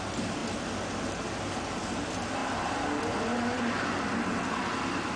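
Steady motor-vehicle engine noise, with short wavering changes in pitch.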